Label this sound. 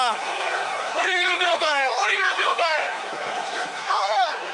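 shouting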